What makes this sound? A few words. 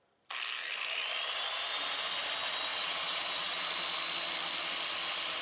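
sander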